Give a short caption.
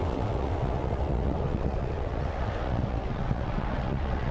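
Steady road noise of a car driving: tyre rumble and wind noise on the microphone, with a strong low rumble.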